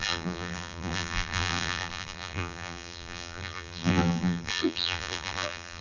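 Paper and plastic packaging rustling as new tractor disc-brake friction plates are unwrapped and handled, with scattered sharp clicks and clinks of the plates.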